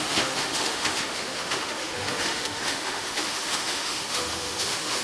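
Tractor-drawn finger-wheel hay rake working through cut hay: a steady rattling clatter with many small irregular clicks over a constant noise of machinery.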